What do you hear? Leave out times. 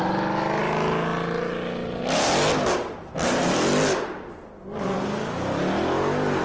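A Dodge Charger's engine accelerating hard.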